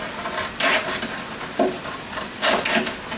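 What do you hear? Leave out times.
Scissors snipping through corrugated cardboard, a few separate cuts with pauses between them.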